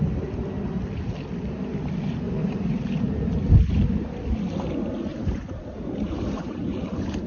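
Rain falling on a flooded street, with wind rumbling on the microphone and a few sharp splashes or knocks, the strongest about four seconds in.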